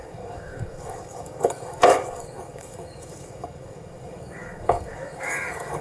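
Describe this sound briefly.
A chef's knife cutting garlic cloves on a wooden cutting board: a few sharp knocks of the blade against the board.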